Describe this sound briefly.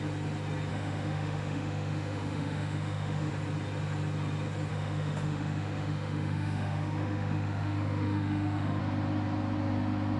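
Candy front-loading washing machine running with a steady low hum while its drum turns a full load of wet towels.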